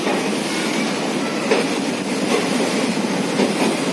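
Indian Railways passenger express coaches rolling along a station platform: a steady running noise, with a few clacks as the wheels pass over rail joints.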